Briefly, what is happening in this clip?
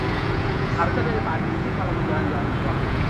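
Steady street-traffic rumble heard from a motorcycle moving slowly in congested traffic among minibuses, cars and motorbikes, with faint voices underneath.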